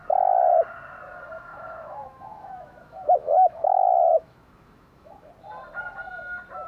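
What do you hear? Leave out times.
Spotted dove cooing in the deep 'giọng thổ' voice.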